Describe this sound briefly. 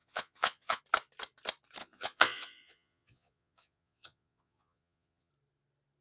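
A deck of tarot cards being shuffled by hand.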